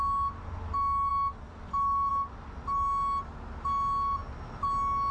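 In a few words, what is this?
backup alarm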